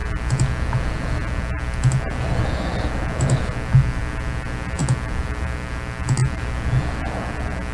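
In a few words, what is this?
computer mouse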